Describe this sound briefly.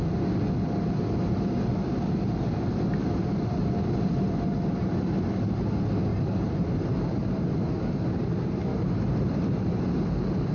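Steady cabin roar of an Antonov An-158 in flight, from its wing-mounted Ivchenko-Progress D-436-148 turbofan engines and the rushing air. A faint wavering whine sits above the roar.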